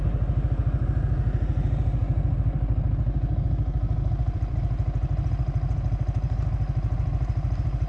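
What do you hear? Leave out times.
Yamaha Sniper 155 VVA's single-cylinder engine running steadily at speed, nearly buried under heavy wind rumble on the microphone.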